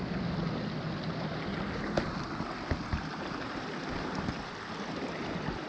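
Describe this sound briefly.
Swollen mountain creek rushing steadily after heavy rain.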